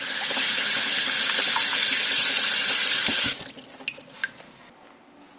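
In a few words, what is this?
running tap water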